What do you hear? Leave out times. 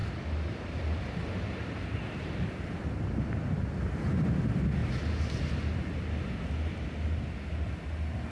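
Wind buffeting the microphone in a low, unsteady rumble, rising and falling in gusts.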